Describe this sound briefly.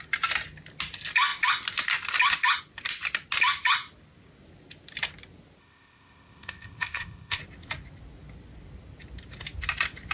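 Diecast toy cars and their packaging being handled, giving runs of small sharp clicks and taps that come in clusters.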